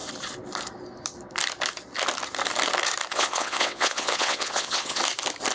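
Plastic cat-treat packet crinkling as it is handled, with a few sparse crackles at first, then a dense, louder rustle from about one and a half seconds in.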